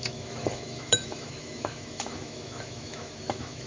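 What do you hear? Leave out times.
Wooden chopsticks tapping and clinking against a ceramic bowl while stirring noodle soup: a scattering of sharp taps.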